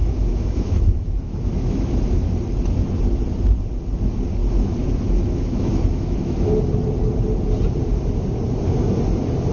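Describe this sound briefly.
Cabin noise inside a Boeing 737-500 taxiing: a steady low rumble from its CFM56-3 turbofan engines at idle together with the cabin air flow.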